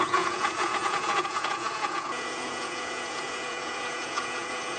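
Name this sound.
blender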